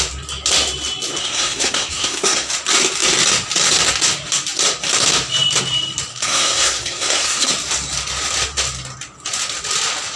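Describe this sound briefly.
Clear plastic shrink-wrap on a cardboard box crinkling and crackling as it is handled and pulled at: a dense, irregular run of small sharp crackles.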